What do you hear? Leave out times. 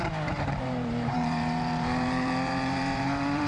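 Modified Porsche 911 GT3 RS's 4.0-litre naturally aspirated flat-six with Cup-car-based headers, heard at the exhaust: engine pitch climbs slowly through two pulls under power.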